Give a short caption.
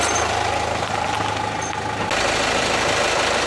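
A car idling while its tyre rolls slowly over objects.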